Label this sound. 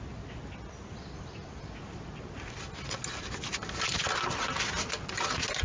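soil rustling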